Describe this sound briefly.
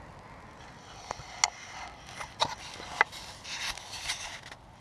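Handling noise from a small action camera.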